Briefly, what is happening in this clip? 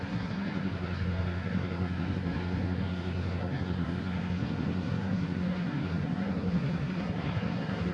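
Two EMD F-unit diesel locomotives approaching with a steady engine rumble.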